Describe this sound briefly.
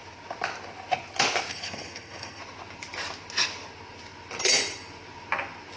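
A cardboard tea box and paper tea-bag sachets being handled and opened: scattered short rustles and clicks.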